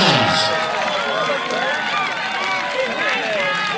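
Several people's voices calling and shouting over one another, with one loud shout falling in pitch at the start.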